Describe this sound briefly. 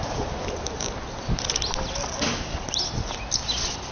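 Scattered bird chirps over a walker's footsteps on the street.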